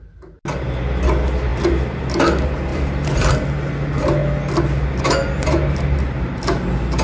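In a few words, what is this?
canary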